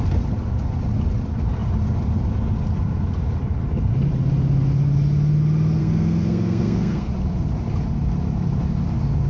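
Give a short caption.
Chevrolet Camaro's LS1 V8 engine heard from inside the cabin.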